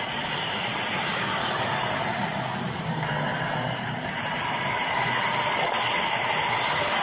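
Steady outdoor background noise with a faint low hum, and one short sharp click about five and a half seconds in.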